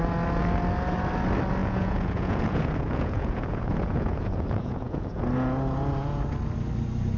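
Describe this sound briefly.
Off-road race car's engine heard from inside the cockpit, revving up and dropping back again and again through the gears over a constant rumbling noise.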